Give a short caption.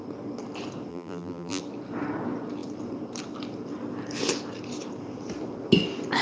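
A person chewing and slurping spicy instant noodles, with small wet clicks and short sucking hisses, over a steady low hum.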